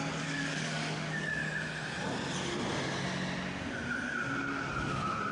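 Go-karts running around an indoor track, tyres squealing through the turns over a steady hum from the karts.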